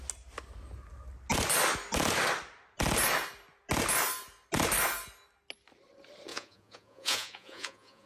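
CZ Skorpion Evo 3A1 9mm submachine gun firing on full auto: five short bursts of a few rounds each, about one burst a second, each trailing off in an echo. A few quieter single shots follow near the end.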